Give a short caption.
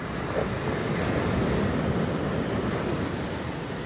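Waves washing on the shore.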